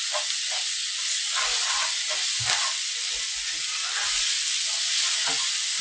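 Chopped zucchini frying in a pot with a steady sizzle, stirred with a wooden spoon that knocks against the pot now and then.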